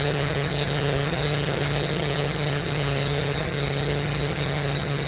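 Night insects trilling steadily on one high, unbroken note that swells slightly now and then, over a steady low hum.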